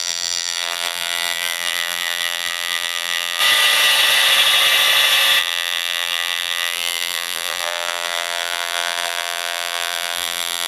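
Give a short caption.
Angle grinder cutting steel in one long run.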